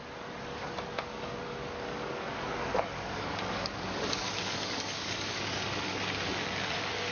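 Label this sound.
sizzling wok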